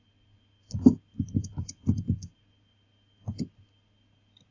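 Plastic keys of a Texas Instruments TI-30X IIS scientific calculator being pressed: a quick run of about eight clicks, then one more click about a second later.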